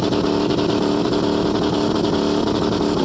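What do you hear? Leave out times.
Mud truck's engine revving hard while bogging through mud, its pitch climbing and dropping in surges.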